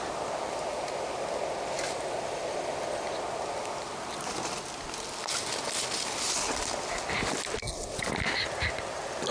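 Handling noises on a dry, grassy, leaf-strewn bank after a stretch of faint steady background noise: a sharp click about halfway through, then scattered knocks and rustles as a freshly caught largemouth bass is picked up off the dry grass.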